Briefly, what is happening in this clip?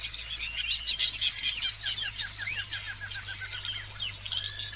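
Songbird calling: clusters of short, sharp whistled notes that sweep up and down, over a steady high insect hiss.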